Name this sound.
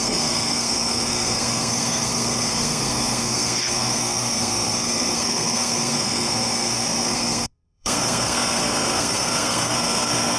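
background hum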